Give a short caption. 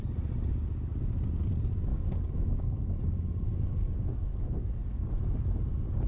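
Motorcycle riding along a gravel dirt track, its engine running steadily at cruising speed with a low, even rumble.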